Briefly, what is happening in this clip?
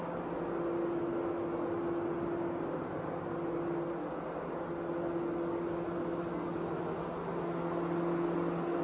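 Paint booth ventilation fan running: a steady hum with a whir of moving air.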